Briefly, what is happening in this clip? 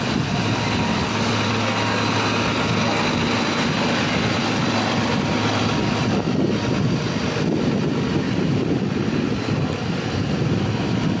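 Parked Mercedes-Benz fire engines' diesel engines running steadily, a constant hum.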